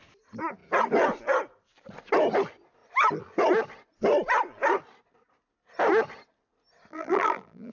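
A dog barking loudly, about a dozen short barks in irregular groups, starting about half a second in.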